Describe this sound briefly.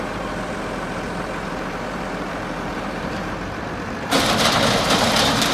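Tractor engine running steadily, hitched to a mixer feeder wagon.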